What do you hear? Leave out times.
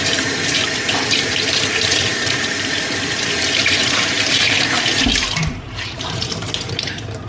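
Kitchen tap running into a sink.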